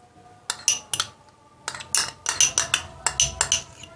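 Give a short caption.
Metal spoon scraping and clinking against a small glass cup and glass bowl as thick mayonnaise is scooped out.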